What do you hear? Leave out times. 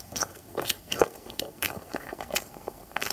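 A person chewing and biting strawberry chaltteok ice, frozen ice cream wrapped in rice cake, close to the microphone. The wet chewing is full of sharp, irregular mouth clicks and smacks.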